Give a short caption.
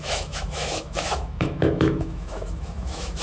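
Hands handling a sneaker box and shoes, rubbing and rustling with scattered knocks.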